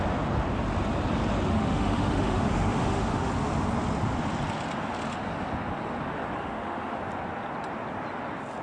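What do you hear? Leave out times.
Airbus A330 jet engines on final approach: a loud jet roar with a slowly falling tone as the airliner passes close overhead.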